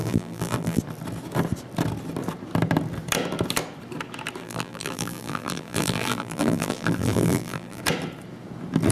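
Screwdriver tightening a terminal screw on a thermostat's wiring block: irregular small clicks and scrapes of metal on plastic, with handling of the wire.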